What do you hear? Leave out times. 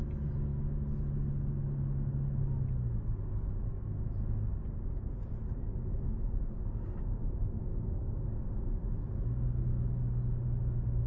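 A car driving.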